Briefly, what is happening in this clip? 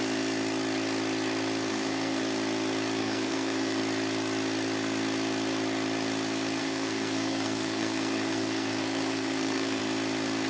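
Small gasoline engine on a floating gold dredge running steadily at constant speed, driving the dredge's water pump.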